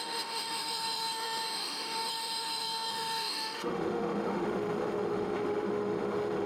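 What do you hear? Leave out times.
Porter-Cable compact router running and cutting into beech, a high whine with rapid chatter as the bit routs a recess for the bed-rail hardware pins.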